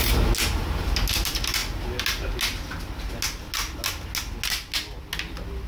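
Plastic front bezel of an Asus 14-inch laptop screen being pressed onto the lid, its clips snapping into place in an irregular string of a dozen or so sharp clicks.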